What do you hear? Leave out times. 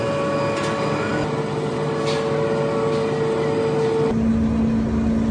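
Ship's deck crane machinery working a clamshell grab: a steady motor whine made of several tones, some sliding slowly up and down in pitch, over a rumbling machinery background.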